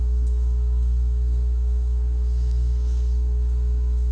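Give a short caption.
Steady electrical mains hum with a stack of evenly spaced overtones.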